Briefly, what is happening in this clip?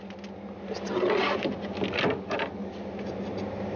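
Furniture and boxes being handled.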